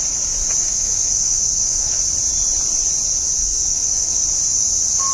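Steady high-pitched drone of insects in the forest, unbroken throughout, with two short clear notes near the end.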